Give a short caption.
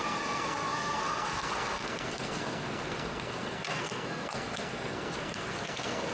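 Steady hiss and hum of a car-factory paint-shop hall.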